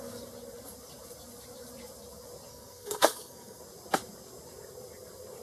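Steady outdoor background hiss with a faint hum, broken by two sharp clicks about a second apart near the middle, the first the louder.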